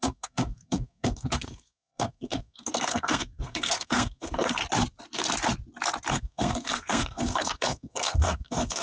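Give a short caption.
Hands kneading, squeezing and stretching glossy glue-and-borax slime, giving a rapid string of sharp wet clicks and pops.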